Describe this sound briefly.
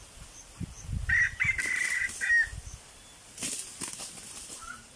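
Roosters (a decoy and a wild junglefowl) facing off.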